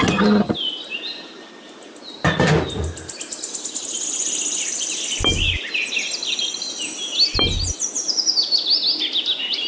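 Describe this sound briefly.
Birds chirping in the background, with three short sharp taps of tiny clay bricks being set down one by one.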